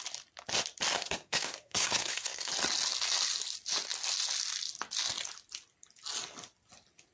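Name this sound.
plastic wrapper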